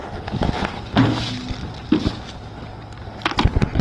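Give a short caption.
Footsteps crunching through dry fallen leaves, over a steady low hum of a vehicle engine running.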